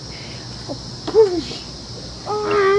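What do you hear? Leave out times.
A young boy's wordless vocalising.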